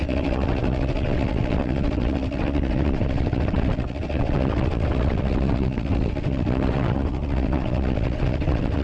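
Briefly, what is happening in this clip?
Narrow-gauge steam locomotive Talyllyn No.3 'Sir Haydn' under way, heard from the footplate: a steady rumble and clatter of the engine and its wheels on the rails.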